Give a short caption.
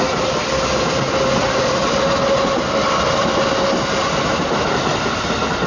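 JR Central 311 series eight-car electric train pulling away and passing close by: a slowly rising motor whine over wheels clacking on the rail joints.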